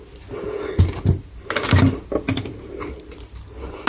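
A plastic water bottle being handled after pouring and set down on a windowsill: a series of light knocks and plastic clicks, the strongest about two seconds in and a sharp click near the end.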